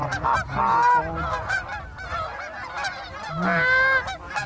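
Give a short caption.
Canada goose honking and clucking.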